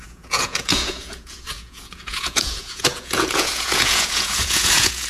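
Cardboard reel box being opened by hand: irregular scraping, sliding and tapping of the lid and inner tray, with packaging crinkling. A sharp tap about half a second in is the loudest sound.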